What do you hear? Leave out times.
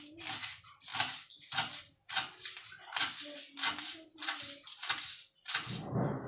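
Kitchen knife chopping spring onion on a wooden cutting board.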